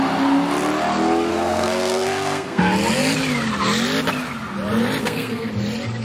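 A car doing a burnout: the engine revs high while the tyres squeal. From about two and a half seconds in, the squeal's pitch wavers up and down.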